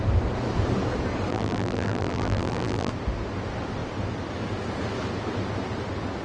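Steady rush of ocean surf and wind on the microphone, with a low steady hum under it for the first three seconds.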